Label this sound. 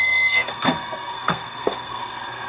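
heat press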